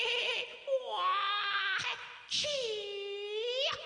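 A young person's high voice wailing in long, drawn-out notes, three of them. The last note dips in pitch and climbs back up before cutting off.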